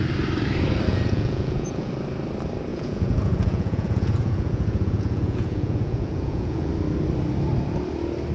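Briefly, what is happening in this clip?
Street traffic dominated by motorbikes, their small engines running and passing close by as a steady low drone.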